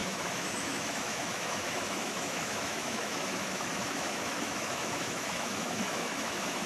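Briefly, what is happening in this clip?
Mountain stream running over rocks: a steady wash of flowing water.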